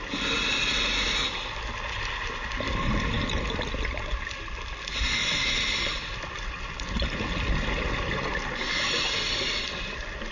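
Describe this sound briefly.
Scuba diver breathing through a regulator underwater.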